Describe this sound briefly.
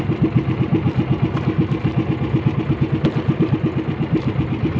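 Small engine of a motorized outrigger boat running steadily at a constant speed while trolling.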